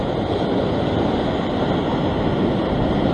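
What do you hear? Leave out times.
Steady rushing of strong wind on the microphone mixed with waves washing against the rocks.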